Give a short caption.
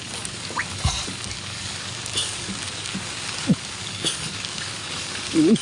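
Rain falling on the sea and on the boat: a steady hiss with scattered sharp taps.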